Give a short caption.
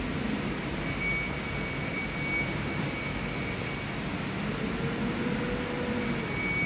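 Cat 2C5000 LPG forklift's engine running as it is driven around, with a high warning beeper sounding on and off.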